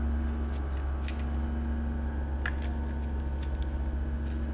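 Light metallic clicks of camshaft bearing caps being lifted off the cylinder head and handled, with one sharp clink and a brief ring about a second in and a softer click a little later, over a steady low hum.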